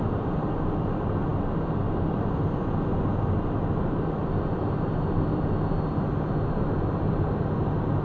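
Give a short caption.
Steady in-flight cockpit noise of a Cessna Citation 501 in level flight: a constant rush of airflow over the low hum of its twin Pratt & Whitney JT15D turbofans, unchanging throughout.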